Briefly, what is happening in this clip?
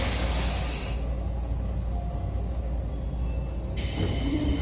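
Tobu 9000 series train running through a subway tunnel, heard from inside the car: a steady low rumble of wheels and motors.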